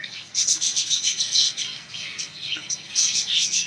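A flock of caged finches chirping together: a dense chatter of many short, high, overlapping calls, with a brief dip just after the start.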